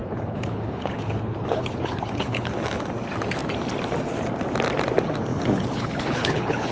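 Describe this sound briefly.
River water rushing steadily, with scattered small clicks and splashes through it.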